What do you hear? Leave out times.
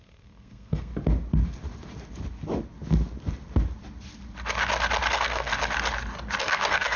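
Close-miked handling of a large cardboard matchbox.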